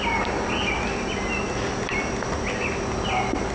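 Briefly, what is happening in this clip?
Footsteps on a woodland dirt trail.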